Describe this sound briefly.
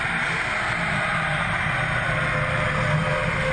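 Twin-turbo 442 cubic-inch small-block Chevy trophy truck engine running loud and hard on a chassis dyno.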